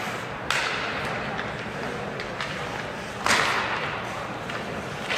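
Ice hockey play on the rink: two sharp scraping hits, one about half a second in and a louder one about three seconds in, each trailing off in a short hiss, over steady arena murmur.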